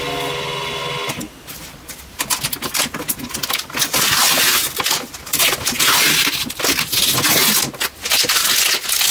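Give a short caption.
Geeetech E180 3D printer printing: a brief steady motor whine.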